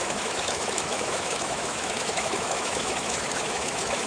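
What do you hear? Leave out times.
Floodwater spilling over a low ledge, a steady rush of running water.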